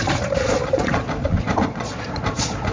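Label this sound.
water tap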